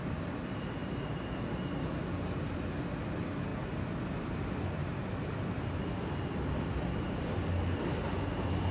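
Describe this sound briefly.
New York City subway car running through the tunnel, heard from inside the car: a steady rumble of wheels on rail, with a thin high whine that comes and goes.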